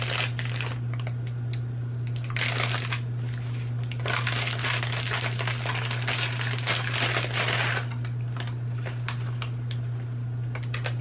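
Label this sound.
candy packaging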